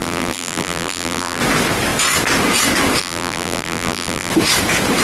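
Scissors cutting lengthwise along a strip of rubber bicycle inner tube, a series of short crisp snips at roughly two a second.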